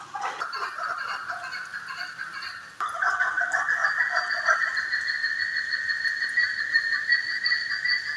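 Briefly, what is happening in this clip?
Chukar partridges calling.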